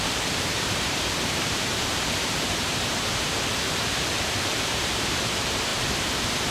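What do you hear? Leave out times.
Waterfall's falling water rushing steadily.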